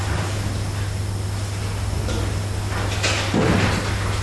students writing an exam. you can hear them thinking
ambience, atmosphere, clasroom, exam, students, university, writing